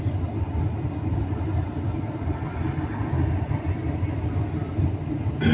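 A steady low rumble, with one short, higher-pitched sound about five and a half seconds in.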